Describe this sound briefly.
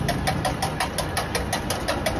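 Fork beating raw eggs in a steel bowl.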